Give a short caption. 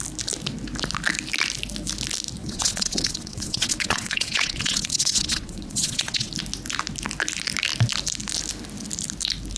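Soapy, lathered hands rubbing and squishing together close to a binaural microphone, making a dense, wet crackle of popping foam bubbles that never lets up.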